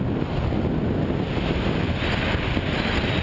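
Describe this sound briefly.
Steady rush of wind on the microphone of a camera mounted on a hang glider in flight, swelling now and then.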